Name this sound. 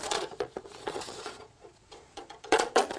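plastic parts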